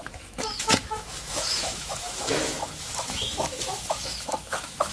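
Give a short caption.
Chickens clucking in short, scattered calls.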